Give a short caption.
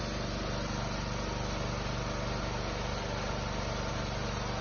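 Electric screw oil press running steadily under load as it presses seeds, a continuous even drone with steady low tones from its motor and gearbox.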